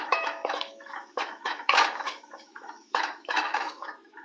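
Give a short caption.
Wooden spoon scraping and knocking against an enamel pot as flour is stirred into diced vegetables, in a quick run of strokes with short clinks.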